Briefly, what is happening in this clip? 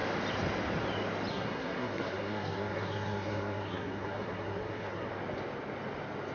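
Freight train of loaded car-carrier wagons rolling away, its wheel rumble fading steadily into the distance. A few short bird chirps sound over it.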